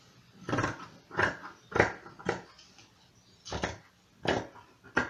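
Scissors cutting through felt: a series of about seven short snips, roughly two a second, with a pause of about a second midway.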